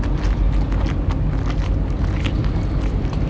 龍門漁港, Huxi Township - In the dock
In the dock, Tide
Zoom H2n MS +XY
21 October 2014, ~10:00